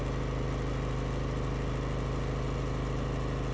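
DuroMax XP16000iH 16 kW inverter generator's engine running steadily while carrying the household load, at about 7.6 kW.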